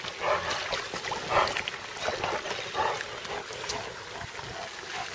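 Dogs swimming and splashing in a pond, with irregular splashes and the dogs' own small noises as they paddle after floating toys.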